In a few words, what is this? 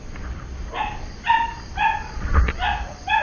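dog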